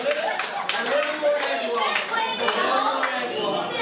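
Scattered hand claps, thickest in the first couple of seconds and sparser after, over voices and chatter.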